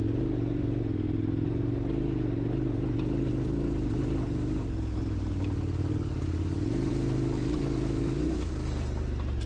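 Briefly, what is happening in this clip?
Off-road motorcycle engine running steadily as it climbs a loose, rocky track, its pitch rising and falling with the throttle, with tyres crunching over loose stone.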